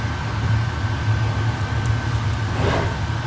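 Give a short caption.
Steady low mechanical hum with a faint high whine running through it, and a few soft scrapes as a knife trims pastry against the rim of a pie tin.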